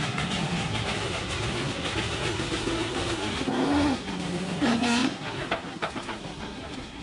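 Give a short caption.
Steam locomotive working steadily as it approaches.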